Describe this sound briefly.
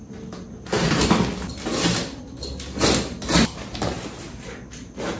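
Cardboard shipping box being torn and pulled open by hand: flaps and packing tape ripping and cardboard scraping, with the plastic-wrapped contents rustling as they are handled.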